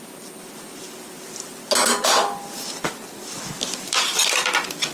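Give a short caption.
Kitchen utensils and dishes clinking and clattering in short bursts.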